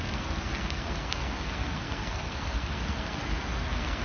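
Light rain falling: a steady even hiss with a few faint drop ticks, over a low rumble on the microphone.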